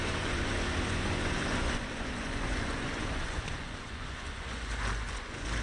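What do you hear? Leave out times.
Honda cadet kart's small single-cylinder four-stroke engine running at race pace.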